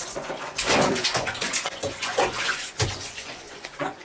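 Water splashing and sloshing in a stainless steel sink as two toddlers sit and play in it, in irregular bursts, loudest about a second in.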